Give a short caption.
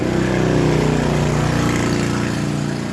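A motor vehicle passing by.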